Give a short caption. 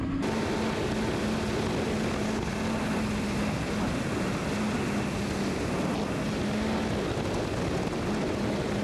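Bass boat's outboard motor running at speed.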